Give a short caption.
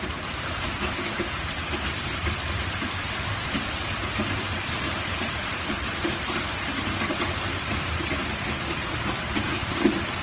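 Steady rain falling on a garden, lawn and wet paving, heard from under a covered porch, with scattered individual drop ticks. A low rumble runs underneath.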